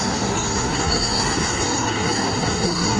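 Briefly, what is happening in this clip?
Heavy earthmoving machinery at work: diesel engines running under a dense, steady clatter, with high, wavering metallic squeals from steel crawler tracks.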